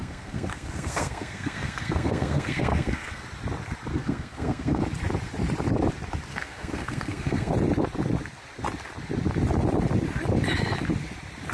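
Wind buffeting a phone's microphone outdoors: an uneven low rumble that swells and drops in gusts.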